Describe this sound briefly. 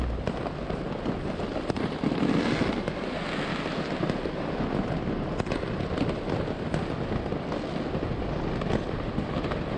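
Many fireworks going off together: a dense, continuous barrage of bangs and crackling with no pause.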